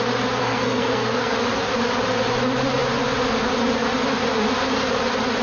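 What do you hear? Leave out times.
Honey bee swarm buzzing: the steady hum of many bees flying around the cluster, with a few brief louder swells.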